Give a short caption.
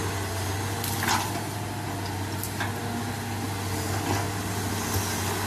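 Hitachi hydraulic crawler excavator's diesel engine running at a steady low hum while it digs wet mud, with about eight sharp metallic knocks and clanks from the working arm and bucket at irregular intervals.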